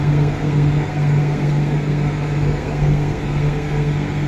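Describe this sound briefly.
MTR Kwun Tong Line Q-Train running at a steady speed, heard from inside the carriage: an even rumble of wheels on track under a constant low hum.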